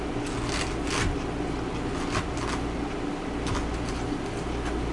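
Close-miked eating sounds: a plastic fork picking and scraping food in a styrofoam takeout container, with chewing. It comes as a few short, scattered clicks and rustles.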